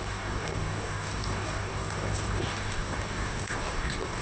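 A child biting and chewing crispy fried chicken close to a clip-on microphone: soft wet chewing with small scattered clicks and a couple of sharper ticks late on, over a steady low hum.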